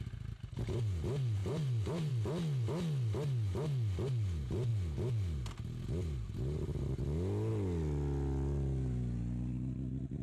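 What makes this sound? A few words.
motorcycle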